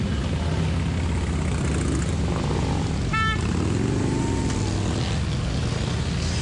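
A slow procession of large touring motorcycles rumbling past in a steady stream, their engines making a continuous deep, loud drone. A short high beep sounds about three seconds in.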